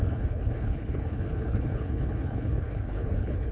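Steady low rumble heard inside a parked car's cabin, with no clear pitch.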